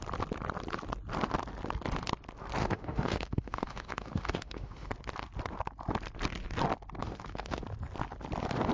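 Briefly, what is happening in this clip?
Clear plastic wrap crinkling as fingertips squeeze and rub it around a small object: a dense, continuous run of little crackles.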